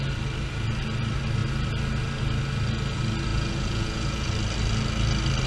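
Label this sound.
lawn mower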